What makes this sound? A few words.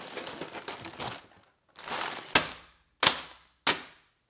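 plastic bag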